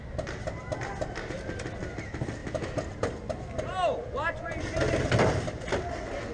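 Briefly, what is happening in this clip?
Distant shouting voices with scattered sharp pops of paintball markers firing.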